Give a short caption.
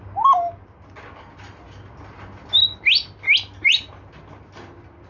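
African grey parrot whistling and chirping in short scattered calls.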